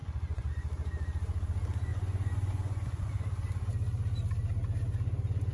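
Utility vehicle's engine running as it drives, a steady low throbbing putter at about a dozen pulses a second.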